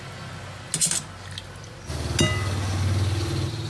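A couple of faint clicks, then about two and a half seconds in a single sharp clink of something striking a ceramic plate, ringing briefly. A low steady hum starts just before the clink.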